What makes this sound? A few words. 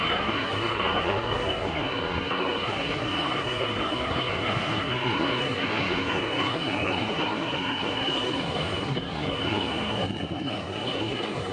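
jet engine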